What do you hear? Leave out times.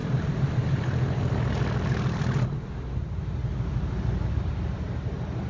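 Class 37 diesel locomotive's English Electric V12 engine growling under load as it hauls a rake of unpowered Merseyrail electric units, getting steadily louder as it approaches.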